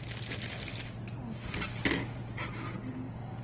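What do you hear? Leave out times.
Grey plastic model-kit sprues being handled.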